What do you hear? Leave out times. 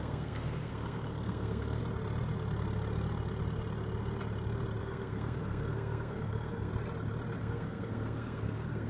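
Kubota M6040SU tractor's diesel engine running steadily under load while it pulls a disc implement through dry soil.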